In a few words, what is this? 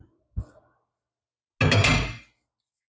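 pot lid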